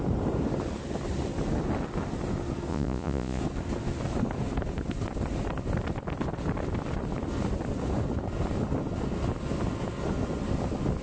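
Wind buffeting the microphone over the steady running noise of a speedboat under way at speed, with the hull pounding through the chop and spray hissing off its side.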